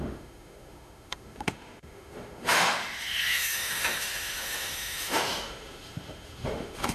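Pinewood derby car on 1.8-gram Inertia Lite wheels running down a derby track: a loud, rushing whir of wheels that starts suddenly and lasts under three seconds. A few sharp knocks follow about a second after it stops.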